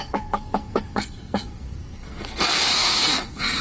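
About seven quick light clicks in the first second and a half, then a long, heavy sigh from an elderly man leaning back in his chair.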